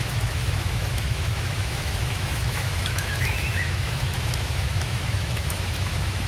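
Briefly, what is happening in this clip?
Steady rainfall with the patter of individual drops over a low rumble.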